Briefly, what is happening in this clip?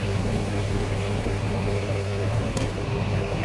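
Steady hum of an induction cooktop running under a steel pot, over the even hiss and bubbling of sugar syrup boiling hard around whole amla.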